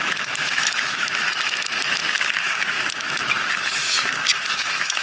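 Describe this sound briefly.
Skis rushing through deep fresh powder snow on a downhill run.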